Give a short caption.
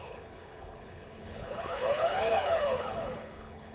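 Celestron Origin smart telescope's alt-azimuth mount motors whining as it slews to a target, very loud.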